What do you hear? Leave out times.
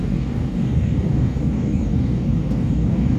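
Steady low cabin roar of an Airbus A320-232 descending to land, heard from a seat over the wing.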